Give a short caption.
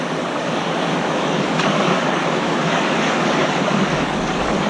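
Steady rush of wind and sea waves heard on open water.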